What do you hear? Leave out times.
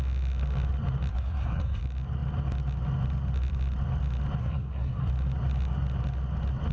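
Steady wind rumble on the microphone of a camera riding on a racing road bike, mixed with tyre and road noise, running without letup.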